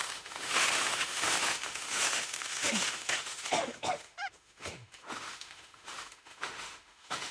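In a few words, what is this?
footsteps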